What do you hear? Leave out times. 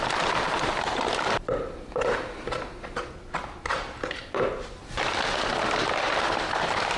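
Thistle Bonding plaster powder, a grainy gypsum undercoat, poured from its paper bag into a small tub of water.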